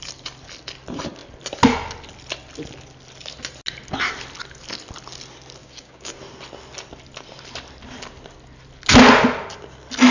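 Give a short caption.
A person eating close to the microphone: chewing and biting, with wet mouth clicks and smacks throughout.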